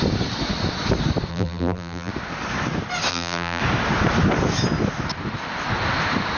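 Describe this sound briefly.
Bombardier Flexity 2 electric tram running along its track past the stop, a steady rumble mixed with wind buffeting the microphone.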